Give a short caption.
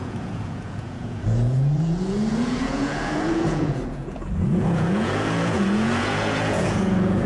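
Performance car's engine heard from inside the cabin, revving up and dropping back again and again under hard acceleration, with a few short sharp cracks in between.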